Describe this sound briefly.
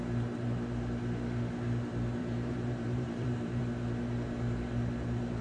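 Steady low machine hum with a faint hiss underneath, unchanging throughout.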